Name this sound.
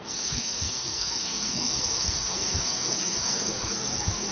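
hiss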